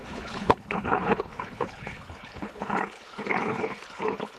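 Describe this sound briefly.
Water of a shallow river splashing and running.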